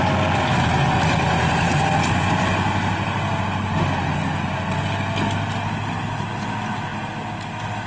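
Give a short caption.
Kubota tractor's diesel engine running under load while pulling a disc plough through the soil.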